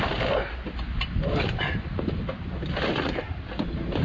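Irregular clunks, knocks and scraping as a Volkswagen 1600 dual-port air-cooled engine is shifted by hand on the ground.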